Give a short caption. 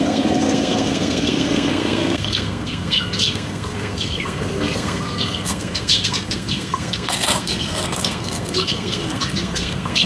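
Small birds chirping, many short high calls scattered irregularly over a steady outdoor background.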